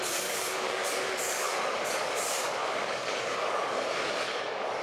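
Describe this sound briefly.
NS Sprinter electric multiple unit pulling away from a platform: its traction motors give a high whine that rises in pitch as it picks up speed.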